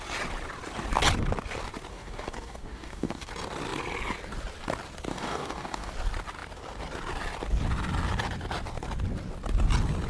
Olsztyn, Polska - Ice skating (1)
Ice skating with lavalier mics inside gloves. Zoom H4n.
Olsztyn, Poland